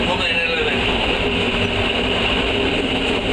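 An ALn 663 diesel railcar runs steadily, heard from inside its cab as a loud, even mechanical drone that does not let up.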